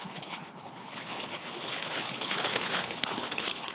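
Birds calling in the open air over a steady rustling background, with one sharp click about three seconds in.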